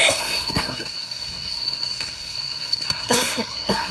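A person coughing: a loud, harsh cough right at the start, a smaller one just before a second in, and more coughs, partly voiced, near the end. A thin steady high tone runs underneath.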